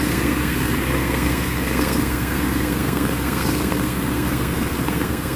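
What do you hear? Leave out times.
Sleeping kitten snoring: a steady low pulsing rattle from its breathing.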